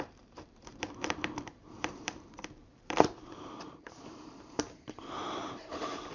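Scissors cutting and scraping through the packing tape and cardboard of a box: a run of small clicks and scratches, with a sharp snap about three seconds in and a longer scratchy rasp near the end.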